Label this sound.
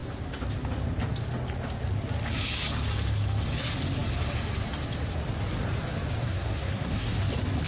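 deep frying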